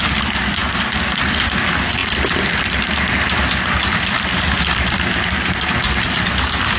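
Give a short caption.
Model railroad freight cars rolling along the track, their metal wheels making a steady rattle with rapid small clicks over the rail joints, switches and crossing, under a low steady hum.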